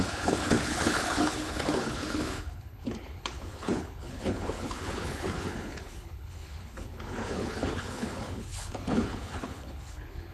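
Wooden-framed wall clocks being handled: picked up, turned over and set down on a cloth-covered surface, with scattered soft knocks and rubbing.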